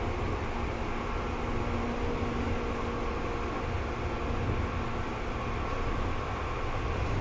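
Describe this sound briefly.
Seibu 2000 series electric train running, heard inside the car above the line breaker: a steady low rumble from the wheels on the rails, with a steady electrical hum.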